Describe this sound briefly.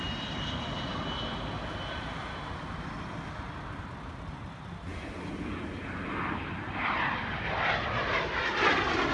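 Jet aircraft flying low overhead, their engines whining over a steady roar.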